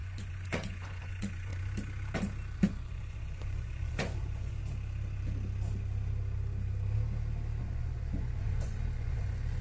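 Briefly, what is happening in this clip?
A steady low engine hum.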